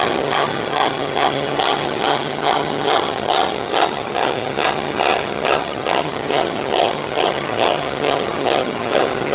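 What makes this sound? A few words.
model steam locomotive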